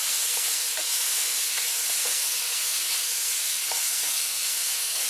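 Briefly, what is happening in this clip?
Chicken strips, onion and bell pepper strips sizzling steadily in a hot oiled frying pan. A wooden spoon stirs them, with a few light clicks against the pan as the peppers are dropped in and turned.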